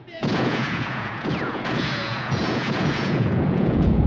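Flamethrower firing in a film soundtrack: a sudden loud rush of burning flame that starts about half a second in and keeps going steadily.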